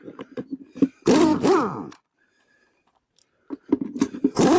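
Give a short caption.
Pneumatic impact wrench hammering loose the bolts on a steel hay rake wheel in several bursts.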